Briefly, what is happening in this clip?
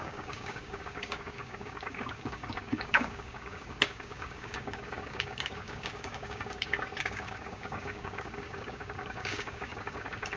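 Kimchi stew bubbling at a vigorous boil in a pot, a dense crackling bubble.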